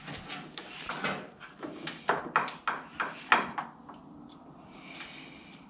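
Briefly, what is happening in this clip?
Scattered knocks, clicks and a few thumps of hands-on handling work as a plug adapter and light cord are fitted overhead.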